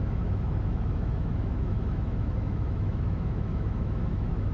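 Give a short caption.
Helicopter engine and rotor noise heard from inside the cabin in flight: a loud, steady low rumble with a steady whine over it.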